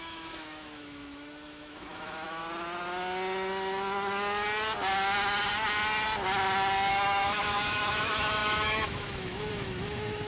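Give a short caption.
Yamaha TZ250 two-stroke racing engine at full throttle heard from on board, revving up through the gears with several quick upshifts, the pitch dropping sharply at each.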